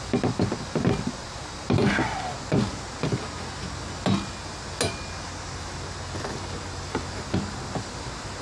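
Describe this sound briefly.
Steel frame parts knocking against the plastic bed of a Gorilla Carts poly dump cart as they are fitted together.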